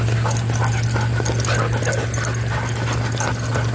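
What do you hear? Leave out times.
Dogs playing and chasing each other on grass: many quick, soft scuffles and footfalls, over a steady low hum.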